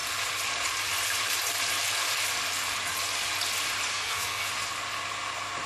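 Chopped onion sizzling in hot oil in a stainless steel pot while being stirred with a silicone spatula, a steady even hiss.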